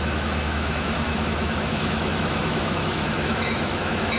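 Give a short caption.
Two EMD GP38-2 diesel locomotives approaching, their 16-cylinder two-stroke engines rumbling low and growing louder as they draw near.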